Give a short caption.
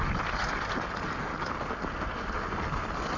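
Btwin Rockrider mountain bike descending a rocky downhill trail at speed: tyres rumbling and the bike rattling over the rocks, with wind rushing on the microphone.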